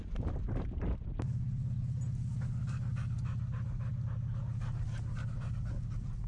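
Siberian husky panting close to a camera mounted on its harness, with grass rustling and scuffing against the mount as it rolls on its back. About a second in, a steady low drone sets in under the panting.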